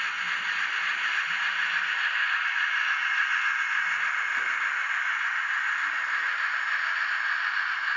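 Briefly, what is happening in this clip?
N-scale model Union Pacific Challenger 4-6-6-4 steam locomotive running along the track, its small motor and wheels whirring with a fast, regular pulsing.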